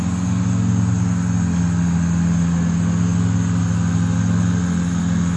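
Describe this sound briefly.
A machine running steadily with a low, unchanging hum.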